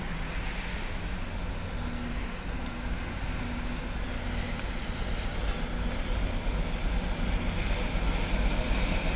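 ChME3T diesel shunting locomotive approaching slowly with a train, its diesel engine running with a steady low rumble that grows louder as it draws near.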